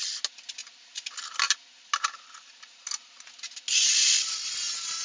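An angle grinder's cut stops just after the start. Then come scattered small clicks and metal rattles as the steel hammer head is handled in the vise. About four seconds in, the cordless 4.5-inch angle grinder cuts into the hammer head again with a steady, high grinding hiss.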